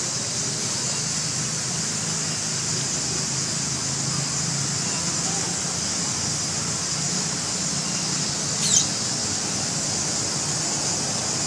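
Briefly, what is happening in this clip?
Insects droning steadily at a high pitch, with a few faint bird chirps.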